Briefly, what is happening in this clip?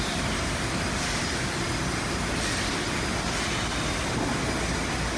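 Steady, loud din of machinery on an auto-parts factory floor.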